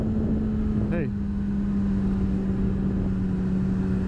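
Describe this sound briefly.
Kawasaki ZX-6R inline-four engine running at a steady cruise.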